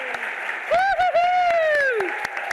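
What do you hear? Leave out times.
Sustained audience applause.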